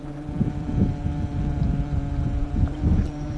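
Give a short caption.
A swarm of giant honey bees buzzing close around the climber in a steady, loud drone, with occasional knocks and rustles from the climbing gear against the tree.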